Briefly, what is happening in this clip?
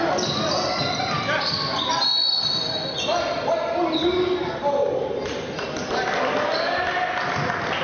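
A basketball being bounced on a hardwood gym floor during live play, among players' and spectators' shouts and calls, with the echo of a large gymnasium.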